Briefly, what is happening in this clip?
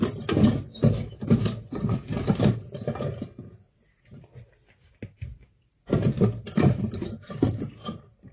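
Cooked sushi rice being scraped and scooped out of a rice cooker's inner pot, the scoop scratching against the pot.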